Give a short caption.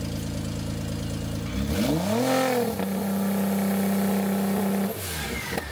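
Car engine idling steadily.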